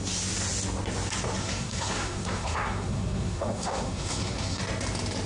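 Soft, irregular rustling and scratching noises, several a second, from paper and hands being moved about at a desk, over a steady low electrical hum.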